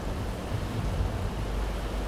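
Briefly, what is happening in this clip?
Heavy rain falling steadily, with thunder rumbling low beneath it.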